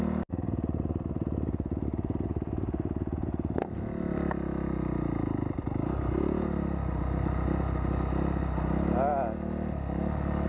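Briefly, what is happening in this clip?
Honda CRF250R dirt bike's single-cylinder four-stroke engine running steadily under the rider, heard close from a helmet camera.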